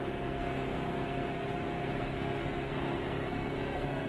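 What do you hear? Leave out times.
Car engine and tyre-on-road noise heard from inside the cabin while driving.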